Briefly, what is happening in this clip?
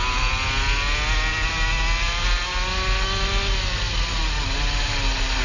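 Onboard sound of a 125cc KF two-stroke kart engine at racing revs.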